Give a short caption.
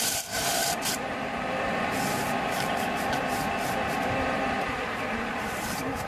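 Inside of a wooden bowl being hand-sanded as it spins on a running wood lathe.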